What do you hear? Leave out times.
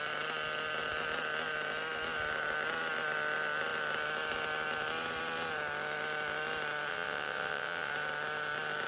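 Kyosho KE21 .21 nitro engine in an RC buggy idling steadily while its carburettor is being set with a screwdriver.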